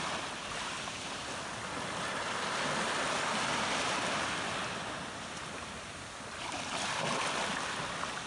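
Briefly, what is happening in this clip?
Small sea waves breaking and washing up a sand-and-gravel beach, surging and ebbing several times, heard through a phone's waterproof case.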